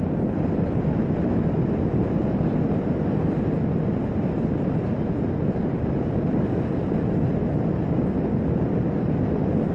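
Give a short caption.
Kawasaki Vulcan S 650's parallel-twin engine droning steadily at highway cruising speed, mixed with wind rush on the microphone.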